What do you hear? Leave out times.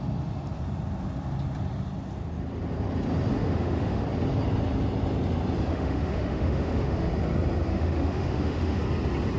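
Malkit combine harvester working through standing paddy, its diesel engine and threshing machinery running with a steady hum and rattle.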